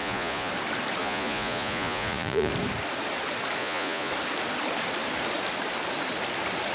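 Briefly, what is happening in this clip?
Shallow creek water running over rocks in a steady, even rush.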